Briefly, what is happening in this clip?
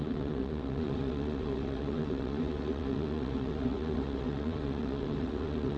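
A small electric motor running with a steady, even hum made of several low tones.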